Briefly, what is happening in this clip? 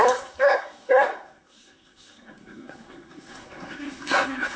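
Poodles barking.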